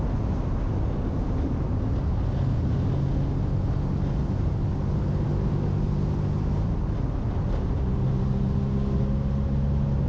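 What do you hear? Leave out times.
A vehicle's engine running steadily under a constant low rumble, its hum shifting pitch a few times.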